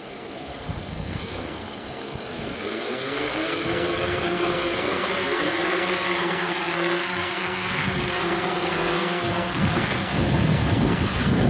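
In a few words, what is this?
drone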